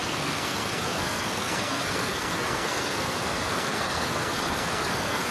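Loud, steady rush of a swollen river cascading over granite boulders at a waterfall.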